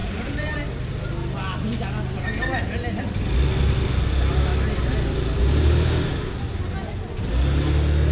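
Busy market street ambience: indistinct voices of people talking over the steady hum of motor vehicle engines, which gets louder about seven and a half seconds in as a vehicle runs close by.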